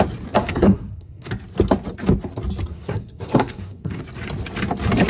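A golf-cart wiring harness in plastic loom being pulled and worked loose by hand, making irregular rustles, scrapes and clicks of wire and plastic rubbing against the body panels.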